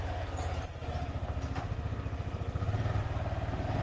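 Small dual-sport motorcycle engine running at low speed as the bike is ridden slowly, a steady low, even putter.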